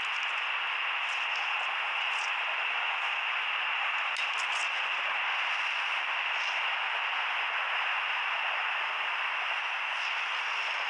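Handheld propane torch burning with a steady hiss, with a sharp click about four seconds in.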